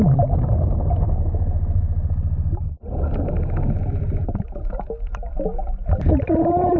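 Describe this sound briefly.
Underwater recording of a diver's muffled, garbled voice through a regulator mouthpiece, gliding up and down in pitch, over regulator breathing and exhaust bubbling and a steady low hum.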